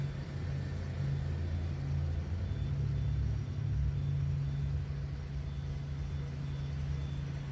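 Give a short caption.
An engine running steadily at idle.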